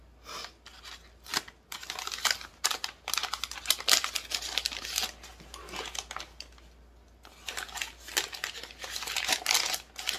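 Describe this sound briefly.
Brown kraft paper wrapping being crinkled and torn open by hand.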